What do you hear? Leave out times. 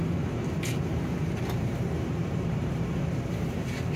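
A steady low mechanical hum with a few faint light clicks.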